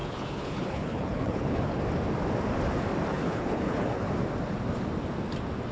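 Sea surf washing over and breaking among intertidal rocks, a steady rush of water, with wind on the microphone.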